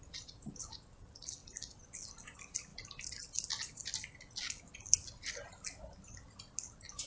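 Cat chewing soft, moist mash: a faint, quick run of wet smacking and clicking mouth sounds, with one louder click about five seconds in.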